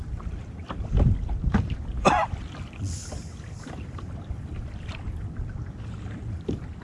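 Wind buffeting the microphone over small waves lapping against a Hobie Compass kayak's hull, with a few light knocks and splashes, the clearest about two seconds in.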